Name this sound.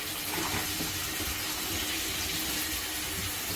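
water tap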